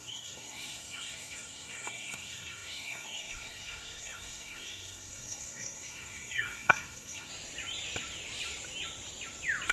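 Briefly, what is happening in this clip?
Scattered sharp knocks of a steel knife on a wooden cutting board as small fish are scaled and their heads chopped off.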